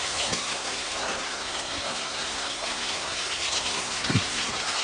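Small waterfall and shallow stream falling and splashing over rock at low flow: a steady, even patter of water.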